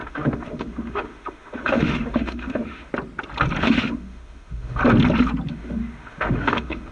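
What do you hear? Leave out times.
Sea water sloshing and slapping against a paddleboard's hull close to the board-mounted camera, in irregular surges, with scattered knocks and bumps on the board and a low rumble of wind on the microphone.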